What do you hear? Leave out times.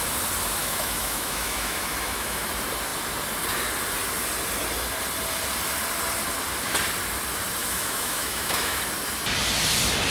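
A narrow-gauge steam locomotive hissing loudly with steam jetting from its cylinders as it moves slowly, the hiss pulsing in quick beats.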